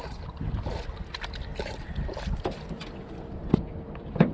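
A landing net and its handle being handled against a small aluminium boat: scattered clicks and knocks, the loudest near the end, over a faint steady hum and wind.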